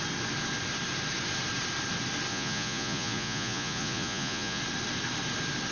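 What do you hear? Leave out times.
PNMP-800 PVC pulverizer (disc grinder mill) running: a loud, steady rush of mechanical noise with a constant high whine held throughout.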